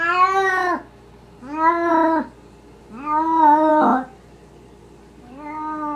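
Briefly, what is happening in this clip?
Maine Coon cat meowing over and over.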